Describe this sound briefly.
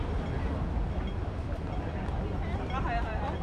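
Busy city street ambience: a steady low rumble of traffic under the murmur of passing pedestrians' voices.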